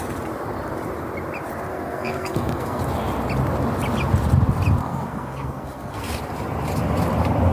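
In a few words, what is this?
rooster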